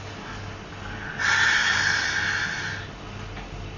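A person imitating an animal makes one long, breathy hiss through the open mouth, a forceful exhale starting about one and a half seconds in and lasting about a second and a half.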